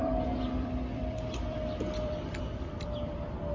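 Steady low background rumble with a faint constant hum and a few faint clicks; a second, lower hum stops about one and a half seconds in.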